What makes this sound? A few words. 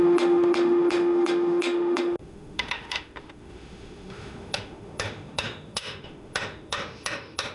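hammer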